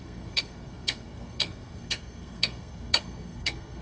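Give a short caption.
Quartz alarm clock ticking steadily, an even run of sharp ticks.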